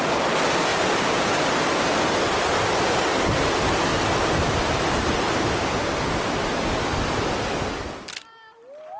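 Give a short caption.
Whitewater rapids rushing: a loud, steady, even noise of churning river water.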